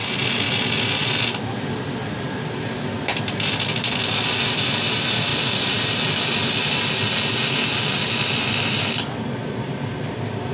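Robotic arc welding: the welding robot's torch strikes an arc for about a second and a half, stops, then strikes again with a sharp crack and welds steadily for about six seconds before cutting off suddenly. The arc is a steady hiss over a continuous low hum.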